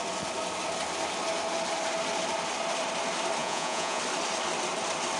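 Irrigation water pump running steadily, with a steady hum over the rush of water pouring from its outlet pipe into a concrete tank.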